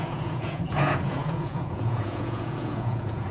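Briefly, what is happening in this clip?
Cricut Maker 3 cutting machine running a cut in vinyl: its motors whir as the blade carriage moves back and forth and the rollers feed the mat, over a steady hum with occasional clicks.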